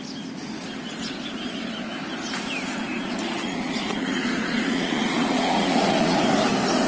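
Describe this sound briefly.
Motor vehicle engines in road traffic.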